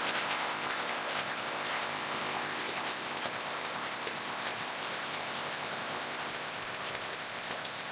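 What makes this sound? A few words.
rain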